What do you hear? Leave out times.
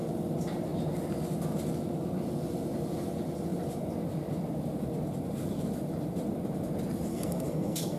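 Inside a c2c Class 357 electric multiple unit running at speed: the steady rumble of wheels on the track.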